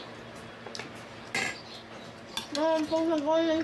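Metal fork and spoon clinking against a ceramic plate during a meal, a few separate sharp clinks, the loudest about halfway through. A voice comes in near the end.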